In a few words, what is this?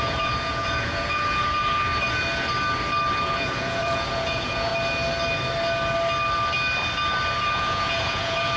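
steam train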